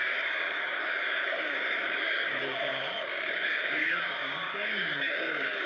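Film soundtrack played back with a loud, steady hiss-like noise over it and faint voices underneath, sounding thin like a radio.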